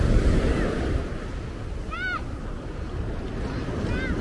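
Small waves washing onto a sandy beach, with wind on the microphone. A short, high call with an arched pitch rings out about two seconds in and again near the end.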